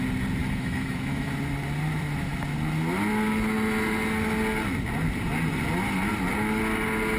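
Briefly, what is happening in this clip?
Jet ski engine running at speed, its pitch climbing, holding and dropping back over and over as the throttle is worked, over the rushing hiss of water and spray off the hull.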